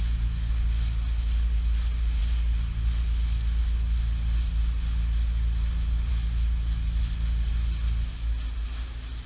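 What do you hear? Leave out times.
RIB tender boat's motor running steadily under way, with water rushing past and wind buffeting the microphone.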